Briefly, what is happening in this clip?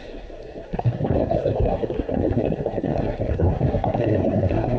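Scuba diver breathing through a regulator, heard underwater.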